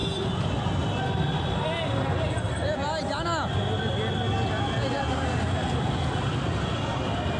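Steady roadway noise with a crowd of people talking and calling out; a few voices shout loudly about three seconds in.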